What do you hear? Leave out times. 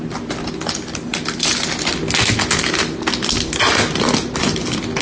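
Foil wrapper of a Topps Chrome baseball card pack being torn open and crinkled by hand.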